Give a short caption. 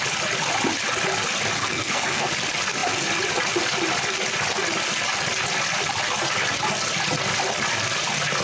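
Flowing water rushing steadily and loudly, without a break.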